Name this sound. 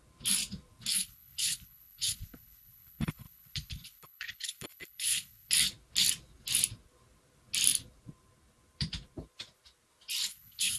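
ratchet wrench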